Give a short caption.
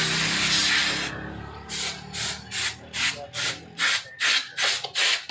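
A wrench being worked back and forth on the steering stem nut of a Honda motorcycle, tightening the rebuilt steering head.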